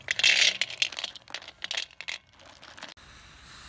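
Field snails dropped by the handful into an empty aluminium wok, their shells clattering and clinking on the metal. The clatter is loudest about half a second in, thins to scattered single clicks, and near the end gives way to a soft steady hiss.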